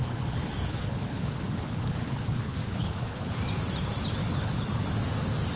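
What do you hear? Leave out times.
Steady outdoor background noise, mostly a low rumble, with a few faint, short high chirps.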